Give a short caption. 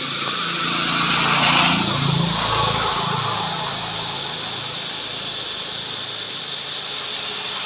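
A motor vehicle passes.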